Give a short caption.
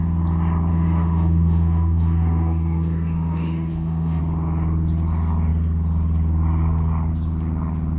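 Steady low hum of a motor running evenly, with a few short high chirps above it.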